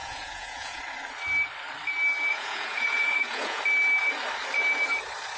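Backhoe loader's reversing alarm beeping, one steady tone repeated about once a second, starting one and a half seconds in, over the steady noise of the machine working.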